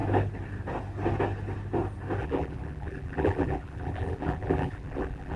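Asko Pro 9 kg front-loading washing machine in its wash cycle: the drum turning slowly with clothes tumbling and swishing in the water, soft irregular rustles and thuds over a steady low hum.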